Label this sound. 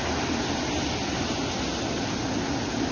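weir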